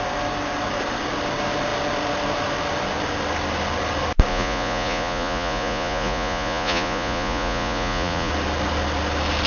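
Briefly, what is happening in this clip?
Home-built twin-magnetron microwave oven running, its transformers giving a steady mains hum with a light bulb inside lit with plasma.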